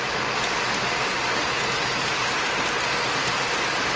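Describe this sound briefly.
Steady hiss of heavy rain and tyres on a wet road heard from inside a car's cabin.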